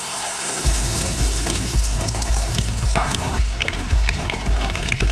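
Coconut-crusted hogfish fillets sizzling and crackling as they shallow-fry in hot oil in a pan, a steady sizzle that shows the oil is hot enough for the fish. Tongs shift and turn the fillets from about halfway through, adding a few sharp clicks and spatters.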